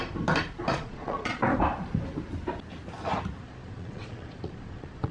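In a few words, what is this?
kitchenware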